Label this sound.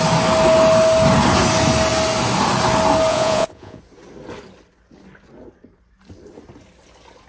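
vacuum cleaner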